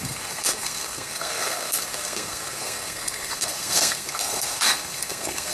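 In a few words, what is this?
frying pan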